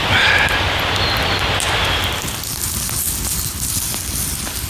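Wood campfire crackling, with scattered sharp pops; the loudest pop comes about two seconds in. A brief rustle comes under a second in.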